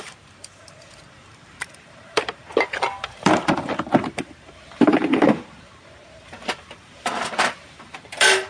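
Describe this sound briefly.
Irregular knocks, clicks and clatters of a portable gas camping stove being lifted out of its hard plastic carry case and set down on a stone table.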